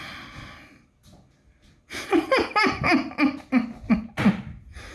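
A woman laughing: a run of about eight quick "ha" pulses stepping down in pitch, starting about two seconds in and lasting some two and a half seconds.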